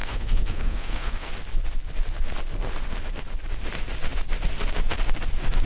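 Hands rubbing and fluttering rapidly against the ears of a binaural ASMR microphone in the 'helicopter' ear-cleaning technique: a loud, deep rumbling flutter made of many quick thuds.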